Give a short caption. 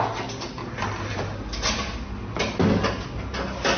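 Knocks and scrapes of the outdoor unit's cover of a split inverter air conditioner being lifted off and handled.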